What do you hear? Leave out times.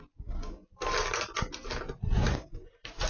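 A silicone spatula scraping and tapping on a floured silicone baking mat and on the paper liner of an air fryer basket as soft biscuit dough is lifted and set down, in several short, irregular bouts.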